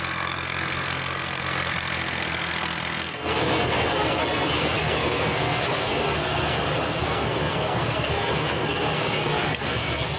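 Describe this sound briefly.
Wheat thresher running at full speed, driven from the PTO of a Fiat 480 diesel tractor: a steady dense mechanical rattle and rush over the low drone of the tractor engine.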